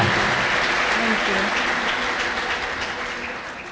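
Congregation applauding, a steady clapping that gradually dies away. A single voice rises and falls at the very start.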